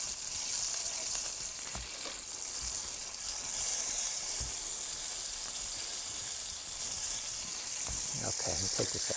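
Chicken breasts sizzling in a skillet, a steady high hiss, with a few soft knocks from lemons being rolled by hand on a wooden cutting board.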